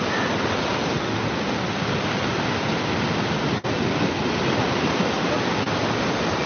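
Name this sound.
ocean surf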